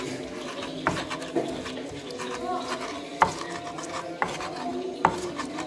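Stone pestle (ulekan) grinding chillies and tomatoes in a clay mortar (cobek): a wet rubbing and scraping of stone against clay, with five sharp knocks of the pestle on the mortar, the loudest about three and a half seconds in.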